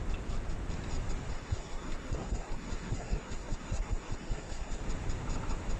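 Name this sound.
ticking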